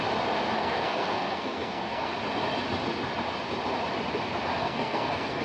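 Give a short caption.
WDP4D diesel-electric locomotive's 16-cylinder two-stroke EMD engine drones as it passes close by at speed.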